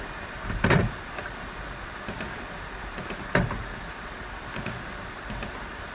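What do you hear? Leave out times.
Scattered single clicks and taps from a computer mouse and keyboard, a handful of them spread irregularly, over a steady low hum and hiss.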